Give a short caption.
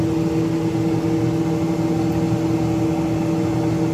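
Steady machine hum with several held tones.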